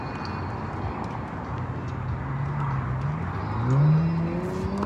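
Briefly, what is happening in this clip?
A motor vehicle on a nearby road accelerating.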